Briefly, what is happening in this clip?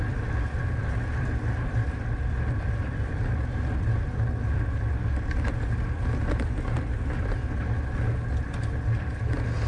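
Steady rush of wind over the microphone of a camera riding along on a bicycle in a race, with road and drivetrain noise and a few sharp clicks.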